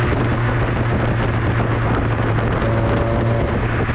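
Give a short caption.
2010 Corolla XRS's 2.4-litre four-cylinder heard at the Borla exhaust tip while driving.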